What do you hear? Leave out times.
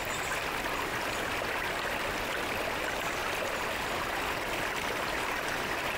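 Fountain water splashing and trickling steadily into its basin, an even, unbroken patter of falling water.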